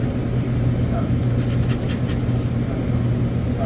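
A steady low hum over background noise, with faint, intermittent scraping as a scratch-off lottery ticket's coating is rubbed off with a small hard tool.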